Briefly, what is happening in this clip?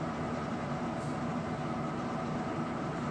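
Met One CNC-1104 condensation nucleus counter running, drawing air through its sample inlet: a steady mechanical hum with a few steady tones in it.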